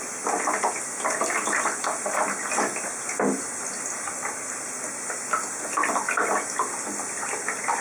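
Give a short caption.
Water splashing and sloshing in a plastic tub as a pigeon is rinsed by hand: irregular small splashes throughout, over a steady hiss.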